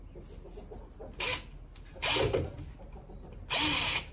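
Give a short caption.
Cordless drill driving a screw into a wooden coop frame, its motor whining in six short bursts.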